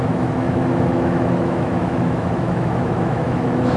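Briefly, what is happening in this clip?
Steady low rumble of distant engine noise, with a faint hum held at a few steady pitches.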